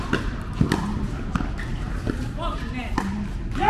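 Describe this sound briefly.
Pickleball paddles hitting a plastic pickleball in a fast rally.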